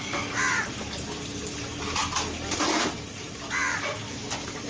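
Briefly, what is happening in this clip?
A heavy butcher's cleaver chopping goat meat and bone on a wooden stump block.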